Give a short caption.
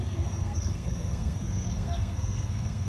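An insect shrilling on one steady high note, with scattered short bird chirps over a low rumble.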